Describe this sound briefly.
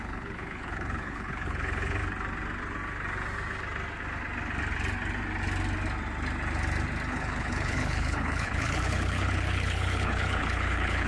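Farmtrac 41XP tractor's diesel engine running under load as it hauls a filled trolley.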